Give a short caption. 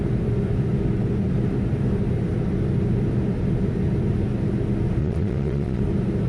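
Cabin noise of an Airbus A319-132 on the ground, its IAE V2500 engines running at low thrust: a steady low hum with a faint steady whine above it, holding level without spooling up.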